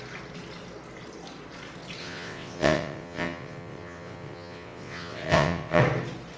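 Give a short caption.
Washing dishes at a kitchen sink: water running from the tap.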